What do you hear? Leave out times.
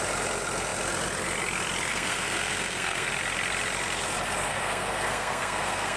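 Tractor-driven Yunas wheat thresher running steadily and loudly under load as wheat is fed in, its threshing drum, belts and fan going together with the tractor engine that drives it.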